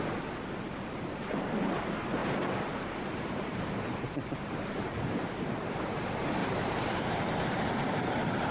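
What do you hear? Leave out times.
Sea surf breaking on a sandy beach.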